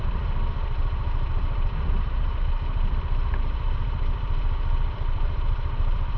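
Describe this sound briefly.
Motorcycle engine running steadily at an even pitch.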